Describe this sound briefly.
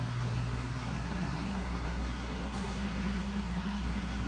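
Diesel engine of a mobile crane running at raised revs while it hoists a heavy suspended load.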